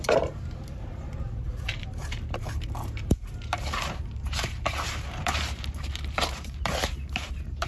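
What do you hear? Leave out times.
Minced lemongrass tipped off a chopping board into a plastic basin of salted fish.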